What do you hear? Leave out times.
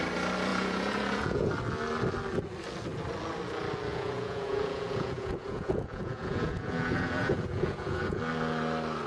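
Engine and propeller of a 33%-scale Krill Su-29 RC aerobatic plane in flight, the note rising and falling as the throttle changes through manoeuvres.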